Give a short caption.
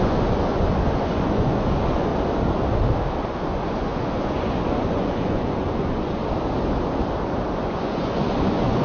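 Rough surf breaking and washing up a sandy beach, a steady rush of waves that swells and eases, with wind buffeting the microphone.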